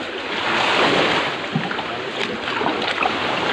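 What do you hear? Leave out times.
Shallow stream running over stones, a steady rushing wash, with a few scattered clicks and knocks.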